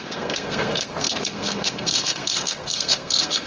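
Bladed scraper scraping and chipping paint coating off a textured exterior wall in quick, irregular strokes, about four a second. The coating has been softened by two coats of paint stripper left for 24 hours and comes away in sheets.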